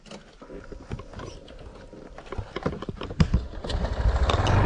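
Scattered light taps and rustles, then a motor starts running about four seconds in, growing louder and settling into a steady drone.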